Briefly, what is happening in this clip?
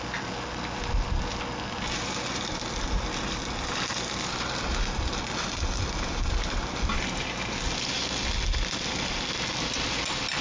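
Beaten egg sizzling in a rectangular nonstick egg pan.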